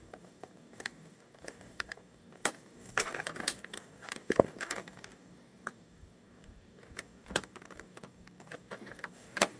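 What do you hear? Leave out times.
Plastic shell of a Gemmy Johnny the Talking Toilet toy being pried apart by hand: scattered clicks and creaks.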